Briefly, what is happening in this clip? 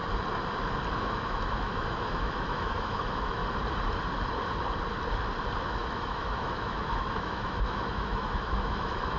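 Steady rush of fast river current riffling past a kayak along an eddy line.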